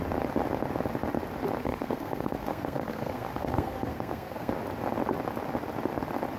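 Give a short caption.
Heavy rain falling steadily: a dense, even pattering of drops.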